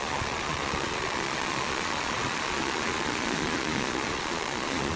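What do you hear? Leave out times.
Ocean surf washing up the beach, a steady rush of breaking waves, with wind rumbling on the microphone.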